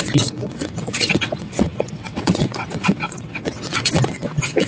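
Utility knife blade cutting into the soft plastic of a Honda Civic dashboard top, a run of short, irregular scratching strokes.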